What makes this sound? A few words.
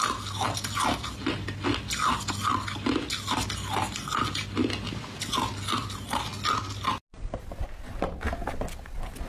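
ice eating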